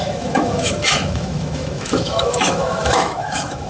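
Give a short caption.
RAM module being pushed into its slot on a desktop PC motherboard, a string of sharp plastic clicks and taps as it seats and the slot latches snap.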